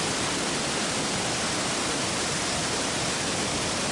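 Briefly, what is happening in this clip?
The Devil's Throat at Iguazu Falls: a huge volume of water plunging into the gorge, heard as a loud, steady, unbroken rush.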